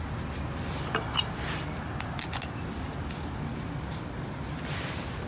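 A few light metallic clicks and taps, mostly in two quick pairs, as a gloved hand handles the screw-on cap of an ATV handlebar throttle housing and its small screws.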